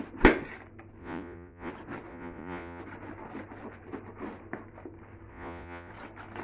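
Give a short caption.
Knife cutting through a raw white cabbage head on an enamel tray: continual crisp crunching and crackling of the dense leaves.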